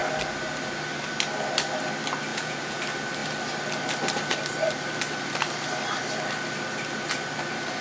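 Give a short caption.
Baseball trading cards flicked and slid off one another one at a time in the hands, giving faint scattered clicks and flicks, a few sharper ones now and then. A steady faint hum with a thin high tone runs underneath.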